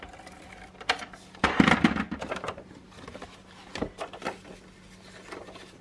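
A Scotch ATG adhesive transfer tape gun run along the edge of a sheet of paper, its mechanism rattling loudest about two seconds in, followed by scattered clicks and knocks as the paper is handled.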